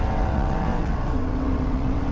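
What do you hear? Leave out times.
BMW E36 M3's inline-six engine at full throttle, heard from inside the car's cabin. Its pitch climbs and breaks off again and again as the car accelerates through the gears.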